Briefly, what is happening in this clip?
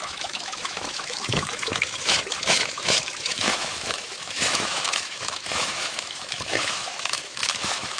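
Water running and trickling steadily.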